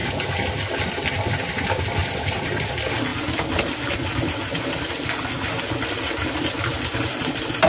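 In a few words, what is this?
strikes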